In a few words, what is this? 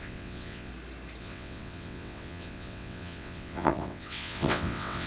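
running water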